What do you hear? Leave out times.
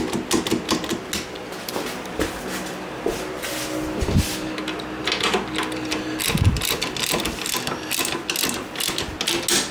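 Ratchet wrench clicking in quick bursts as the rack's mounting bolts are tightened.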